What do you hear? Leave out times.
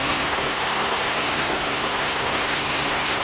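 Small wild mountain brook running steadily, a continuous rush of water.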